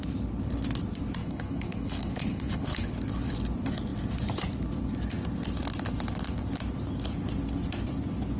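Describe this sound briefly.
A sheet of origami paper being handled, folded and creased by fingers: faint scattered crinkles and sharp little paper clicks over a low steady background hum.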